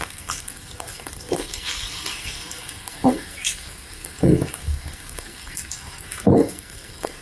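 Rice frying with a faint crackle in a wok, broken by scattered clicks and a few knocks of kitchen utensils. One knock about two-thirds of the way through is much louder than the rest.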